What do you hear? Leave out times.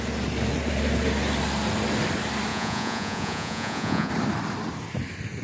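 A car passing close by on a wet road.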